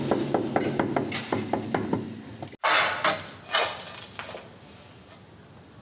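A mallet tapping a cladding tile to bed it onto the wall, in light, even knocks about four a second, stopping suddenly about two and a half seconds in. Then a few scattered knocks and scrapes of tiles being handled.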